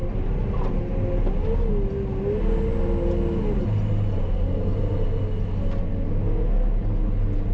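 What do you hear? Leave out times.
Wheeled TeleSkid skid steer's diesel engine running inside the enclosed cab, its pitch rising and falling as the machine drives and pushes snow.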